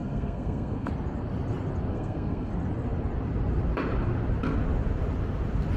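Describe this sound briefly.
City street ambience: a steady low rumble of road traffic. Three sharp clicks or knocks cut through it.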